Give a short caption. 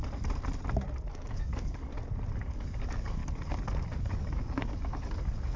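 Mountain bike descending a rocky singletrack at speed: loud wind rumble on the microphone, with the tyres crunching over loose stones and frequent clicks and rattles from the bike.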